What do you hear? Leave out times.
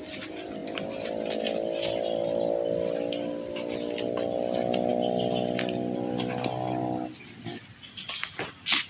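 Dense, high-pitched insect chorus, steady with a fast shimmering pulse. Underneath it a lower droning sound comes and goes, and scattered light clicks are heard.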